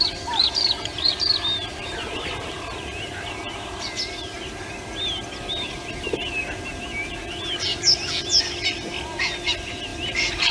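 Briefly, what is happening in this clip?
Several wild birds calling.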